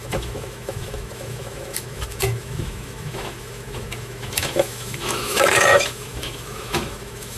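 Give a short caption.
Handling noises at a fly-tying vise: scattered clicks and brief rustles from fingers and a small metal tool working the hackle on the fly.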